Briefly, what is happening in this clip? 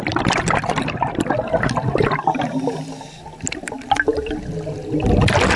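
Scuba diver's regulator heard underwater: three long, gurgling rushes of exhaled bubbles.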